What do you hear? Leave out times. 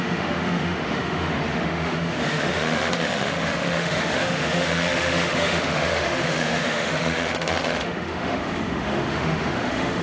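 Engines of several racing quad ATVs running hard as the pack laps a dirt track, a continuous loud drone that swells and eases as the riders come around.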